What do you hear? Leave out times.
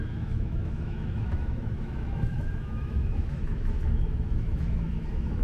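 Bombardier M5000 light-rail tram heard from inside the car: a steady low rumble of wheels on rail.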